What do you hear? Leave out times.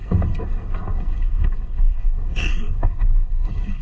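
Single-bladed paddle strokes of an outrigger canoe (OC1) catching and pulling through the water, with splashes and drips, over a steady low rumble.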